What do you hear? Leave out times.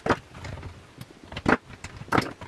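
Small hand tools and parts clicking, tapping and scraping against the plastic front panel and metal chassis of a Pioneer A-445 amplifier as it is taken apart: irregular clicks and knocks, a few sharper and louder than the rest.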